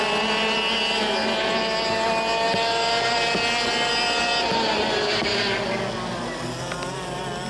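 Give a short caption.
Several IAME X30 125cc two-stroke kart engines revving up and down as the karts race past, their pitches overlapping, rising and falling.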